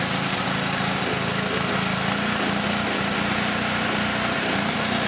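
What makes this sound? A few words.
sickle bar mower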